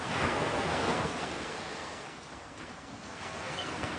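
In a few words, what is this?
ocean waves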